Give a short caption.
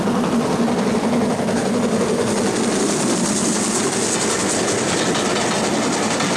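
Steam train running along the track: a steady rumble with the wheels clicking over the rail joints.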